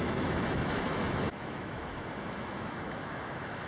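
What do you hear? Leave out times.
Ocean surf washing against a rocky shore, with wind on the microphone.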